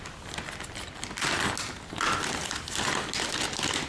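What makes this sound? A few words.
plastic bag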